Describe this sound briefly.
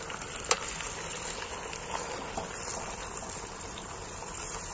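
Steady crackling hiss from a pot cooking over an open wood fire.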